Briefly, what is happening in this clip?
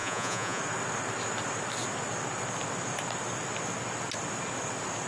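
Steady high-pitched insect trilling, typical of a cricket or katydid chorus, over faint outdoor hiss.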